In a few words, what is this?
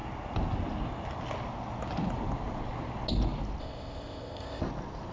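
BMX bike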